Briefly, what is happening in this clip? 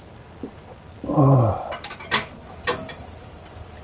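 Objects being handled.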